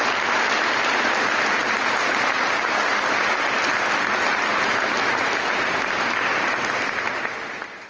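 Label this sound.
applause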